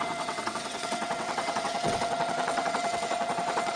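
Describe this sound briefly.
Electric dough machine running after repair: its motor and reduction gearbox give a steady whine over a rapid, even mechanical pulsing, the machine working normally.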